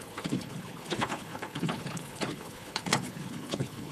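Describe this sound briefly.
Heavy rain from a supercell thunderstorm falling steadily, with many sharp drop hits close to the microphone.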